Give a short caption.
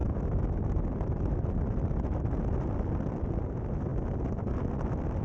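Steady wind buffeting the microphone of a moving ice boat, with the hiss and rattle of its runners sliding over the ice.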